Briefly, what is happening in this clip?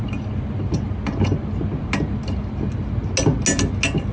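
Small clicks and clinks of mounting hardware being handled: a washer and rubber gasket fitted onto a bolt on a metal mount bracket and a plastic knob threaded on by hand.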